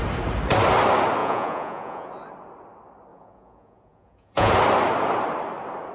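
Two single shots from a Ruger MAX-9 9mm compact pistol on an indoor range, about four seconds apart, each followed by a long echoing decay.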